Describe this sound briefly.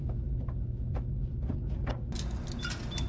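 Steady low hum of commercial laundromat washers and dryers running.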